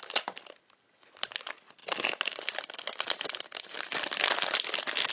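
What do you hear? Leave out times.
Scissors snipping the top off a shiny plastic foil blind bag.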